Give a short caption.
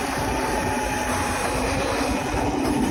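Small motorbikes riding along at speed: a motor whine that wavers a little in pitch, under a steady rush of wind on the microphone.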